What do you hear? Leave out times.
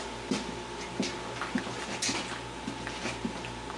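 Scattered light knocks and clicks, irregularly spaced, as small metal parts and tools are handled on a workbench, over a faint steady hum.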